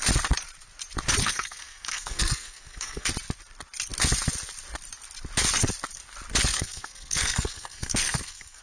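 Fiskars 23 cm brush axe chopping through brush stems: sharp blade strikes with cracking wood, about once a second, some coming in quick pairs.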